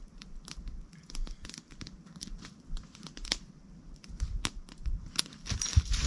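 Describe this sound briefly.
Small campfire with scattered sharp crackles and twig snaps.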